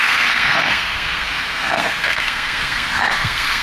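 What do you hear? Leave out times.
Waves washing over a shallow reef shore, a steady hiss that swells and fades. Several short knocks and splashes come from handling a freshly landed fish.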